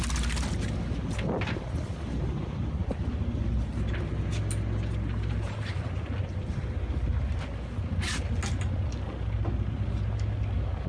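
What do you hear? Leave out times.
Steady low rumble of the fishing boat's engine mixed with wind on the microphone.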